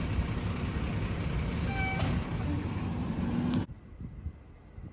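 McNeilus rear-loader garbage truck packing a load: the engine is running under load and the hydraulic packer is working, with a brief whine about two seconds in. About four seconds in the sound cuts off abruptly to a much quieter, duller truck noise.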